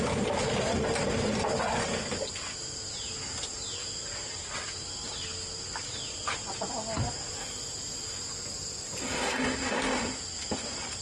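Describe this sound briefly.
Hand-turned wooden rice-hulling mill grinding paddy rice: a loud, continuous rasping grind as the upper wooden drum is spun against the lower one.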